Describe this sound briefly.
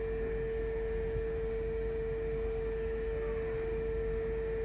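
A steady drone held at one mid pitch over a low, even hiss and rumble, inside the stopped Ocean Express funicular car.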